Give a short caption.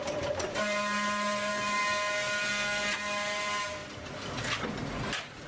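A Pacific Electric interurban trolley car rolling by with a fast, even rattle and a wavering whine.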